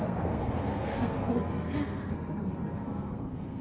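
Steady rushing outdoor noise, strongest in the low range and with a gusty texture, with faint voices in it.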